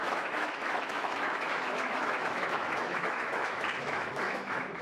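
A roomful of people applauding steadily, fading off near the end.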